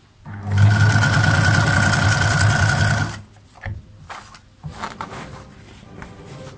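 Singer 1301 electric sewing machine starting about half a second in and stitching steadily for about three seconds, the motor whine running under the rapid needle strokes, then stopping. After that come a few soft rustles and clicks as the fabric is drawn out from under the presser foot.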